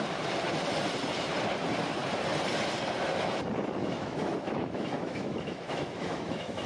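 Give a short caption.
Class 66 diesel-electric freight locomotive, with its two-stroke V12 engine, passing at speed.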